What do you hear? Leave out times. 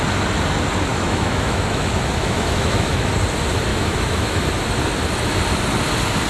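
John Deere X9 1000 combine harvesting corn while unloading on the go into a grain cart pulled alongside by a Fendt 1050 tractor: a steady, even rush of the machines running, with no single sound standing out.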